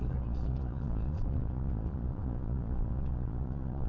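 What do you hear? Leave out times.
Car cabin noise while driving at about 35 mph: steady engine and road rumble, with a few faint ticks.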